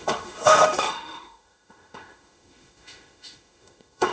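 Cookware clanking as roasted mava is scraped from a nonstick pan into a stainless steel bowl. A ringing metal clank comes about half a second in and another near the end, with light scrapes and taps between them.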